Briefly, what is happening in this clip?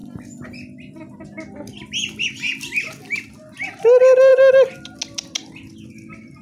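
Calls from a flock of poultry feeding together.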